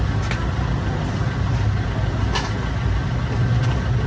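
Packaged fishing tackle being handled: two sharp clicks, about half a second and two and a half seconds in, the second the louder, over a steady low background rumble.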